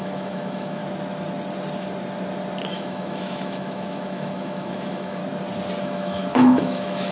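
Steady electrical hum with a single sharp knock about six seconds in.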